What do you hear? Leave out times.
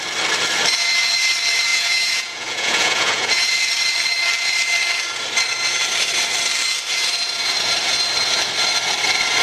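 Bandsaw ripping a thin cedar board into narrow strips. The saw runs with a steady high whine, and the cutting noise swells and eases as the board is fed through the blade.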